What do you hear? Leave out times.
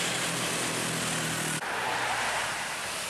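Tour coach driving past with engine and tyre noise and a horn sounding over the traffic.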